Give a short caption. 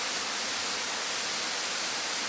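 A low, multi-step river waterfall spilling over rock ledges into a pool: a steady, even rush of falling water.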